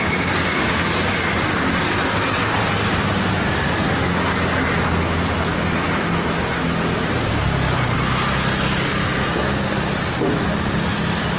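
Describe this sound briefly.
Road traffic on a busy city street: car and scooter engines running and passing, with a steady low engine hum throughout.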